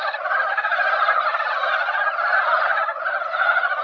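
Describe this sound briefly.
Dense breeding chorus of Korean brown frogs: many overlapping low croaking calls merged into a continuous, unbroken din, with faint short high chirps now and then.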